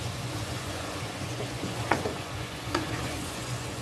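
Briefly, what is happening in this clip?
A spatula stirring chopped elephant-ear (taro) stems frying with spices in a kadai, over a steady low sizzle.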